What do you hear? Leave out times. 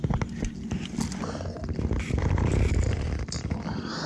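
Fighting and landing a barramundi from a plastic kayak: irregular knocks and scrapes against the hull and water splashing.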